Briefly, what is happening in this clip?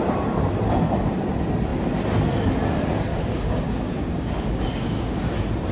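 New York City subway train running on the tracks past the station.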